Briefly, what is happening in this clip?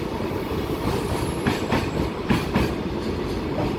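Freight train running past, its wagon wheels clacking over rail joints again and again above a steady rumble.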